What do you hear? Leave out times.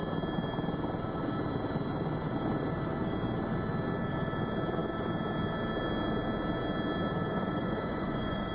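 Eurocopter EC130 Ecostar helicopter's turbine engine and rotor heard from inside the cabin, running steadily: a constant mix of rotor and engine noise with several steady high whines over it.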